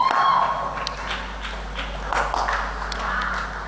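A few sharp hand claps: the loudest about a third of a second in, and a quick pair just past halfway. A short held vocal cry sounds at the start.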